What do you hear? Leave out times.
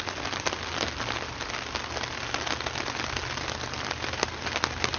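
Light rain falling steadily: an even hiss full of small drop ticks.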